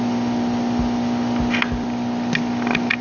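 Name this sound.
hum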